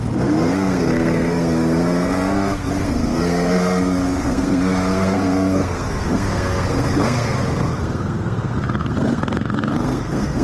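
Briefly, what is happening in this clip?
Enduro motorcycle engine under way off-road, revving up again and again in rising sweeps through the gears and dropping back between them, over a steady rumble of engine and riding noise.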